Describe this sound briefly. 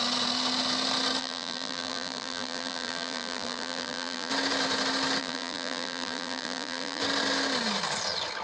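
Cuisinart electric burr coffee grinder grinding coffee beans at a medium setting on a timed four-cup cycle: a steady motor hum with grinding noise.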